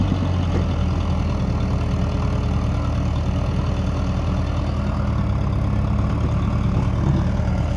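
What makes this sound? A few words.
excavator engine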